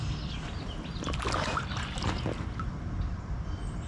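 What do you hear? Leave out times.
Kayak paddle strokes dipping and splashing in the lake water.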